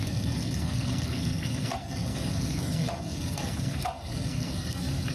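Garlic frying in about three tablespoons of hot oil in a steel pan, a steady sizzle, with a few sharp clicks about two, three and four seconds in.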